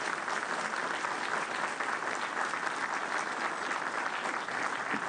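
Audience applauding steadily, a dense mass of many hands clapping.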